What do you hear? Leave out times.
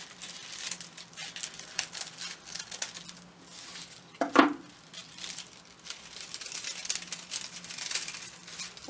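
Scissors snipping through folded crepe paper, with the paper crinkling as it is turned in the hand, cutting rounded petal tops.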